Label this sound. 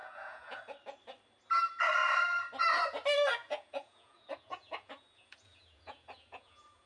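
rooster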